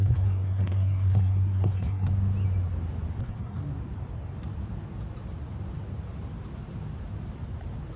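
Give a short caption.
Northern cardinal nestlings chirping loudly.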